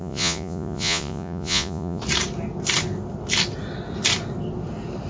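Kitchen scissors snipping green onion stalks: a crisp snip about every two-thirds of a second, eight in all, the last after a longer pause.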